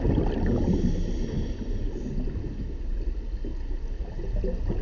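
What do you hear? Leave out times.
Scuba breathing heard underwater.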